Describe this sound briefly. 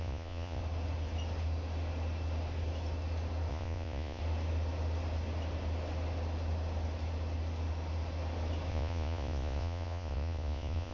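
Scania N230UD double-decker bus's five-cylinder diesel engine at a steady cruise, heard from inside the passenger saloon as a steady low drone mixed with road and wind noise.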